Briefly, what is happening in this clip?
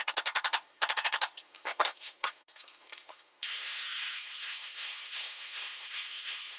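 Steel being worked by hand and machine: a hand file rasps on a knife guard in short strokes.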